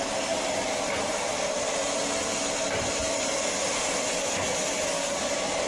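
Robot vacuum cleaner running steadily, its fan and brushes making an even whirring hiss, with three light knocks less than two seconds apart.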